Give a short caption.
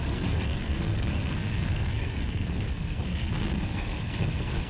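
Loud, dense low rumble of a freight train mixed with storm wind buffeting the microphone, as cars ahead are blown off the track in a tornado.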